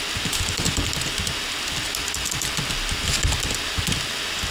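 Computer keyboard keys clicking in quick, irregular taps as a command is typed.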